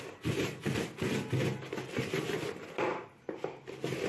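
Strawberries coated in sugar tumbling and knocking about inside a plastic storage box as it is shaken and tossed to mix them: a series of irregular soft thuds, the loudest about three seconds in.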